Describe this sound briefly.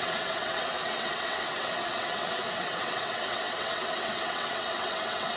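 Backyard Painter ground fountain firework spraying sparks with a steady, loud hiss.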